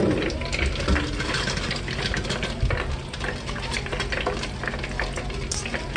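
Hot oil in an electric deep fryer sizzling and crackling, with a basket of just-fried chicken wings lifted out and hanging above it to drain.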